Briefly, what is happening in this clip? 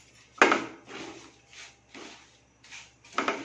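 Red silicone spatula stirring chopped strawberries and sugar in a nonstick pan, scraping and knocking against the pan in short strokes.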